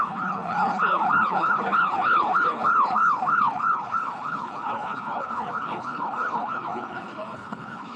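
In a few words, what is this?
siren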